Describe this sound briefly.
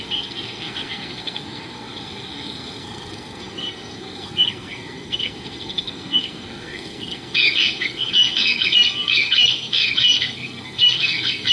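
Wild birds chirping and calling continuously.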